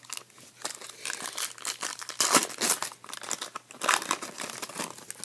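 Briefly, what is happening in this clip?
Foil wrapper of a 2014 Topps Chrome trading card pack being torn open and crinkled.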